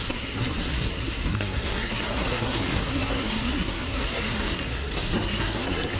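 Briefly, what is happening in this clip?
Hardtail mountain bike ridden fast down a rough dirt trail: constant wind rush over the camera and a rattling rumble of tyres, frame and drivetrain over the bumps.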